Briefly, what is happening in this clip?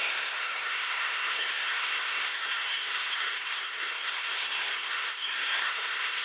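Handheld rotary tool with a small abrasive grinding stone grinding down the rivets on a tractor brake shoe.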